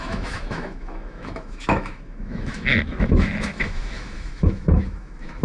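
Rubber mallet knocking a Ytong aerated-concrete block down into its mortar bed to set it level, about five dull knocks, the loudest near the end.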